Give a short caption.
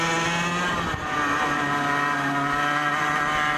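1995 Ital Sistem SL21 100cc two-stroke kart engine at high revs on track.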